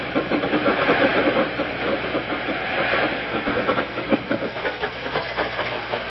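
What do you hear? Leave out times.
A hand-worked deck windlass on a sailing fishing boat clattering irregularly as the crew haul in a line, over a steady hiss.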